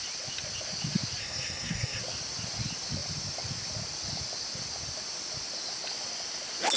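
A golf club striking the ball on a tee shot: one sharp crack about six and a half seconds in, with a short ringing tail, over a steady high-pitched background drone.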